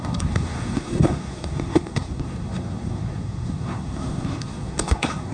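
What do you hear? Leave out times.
Scattered light clicks and taps as a plastic doll closet with acrylic shelves is handled and set in place, with about half a dozen sharper knocks among fainter ones.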